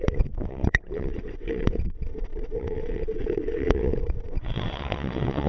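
Water heard with the microphone submerged: a muffled rushing slosh with many sharp clicks and knocks. About four and a half seconds in, the microphone breaks the surface and the sound opens up into the brighter wash of small waves.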